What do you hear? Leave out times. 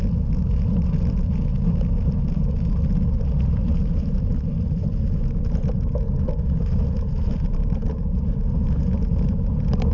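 Steady loud rumble and rattle of a cyclocross bicycle ridden over rough off-road ground.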